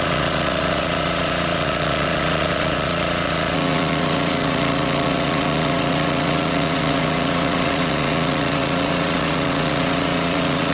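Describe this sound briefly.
Small engine driving a water pump, running steadily.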